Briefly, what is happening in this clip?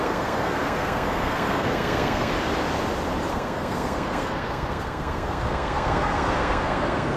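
Steady wash of ocean surf mixed with wind noise on the microphone.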